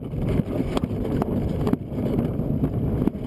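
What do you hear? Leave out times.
Alpine slide sled running fast down the chute: a steady rolling noise from its wheels on the track, broken by frequent small clicks and knocks as it goes over the joints and bumps.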